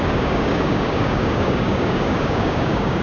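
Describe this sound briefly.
Steady, loud rush of a big mountain waterfall and its torrent close by: the Sultan waterfall in Dzhily-Su, unchanging throughout.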